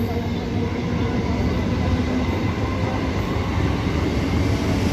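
Eastern Railway electric multiple-unit local train running past close by at speed: a steady noise of wheels on the rails and coaches going by.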